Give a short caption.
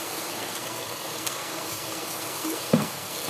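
Steady rush of running water, like a tap at a sink, with a handful of sharp knocks scattered through it.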